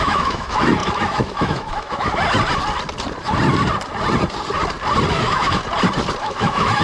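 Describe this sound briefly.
Sur-Ron electric dirt bike being ridden: a steady, slightly wavering motor whine over irregular low thumps.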